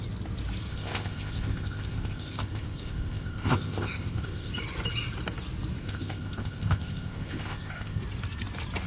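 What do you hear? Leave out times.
Scrubland ambience: birds calling in repeated short chirps over a steady high whine and a low steady rumble.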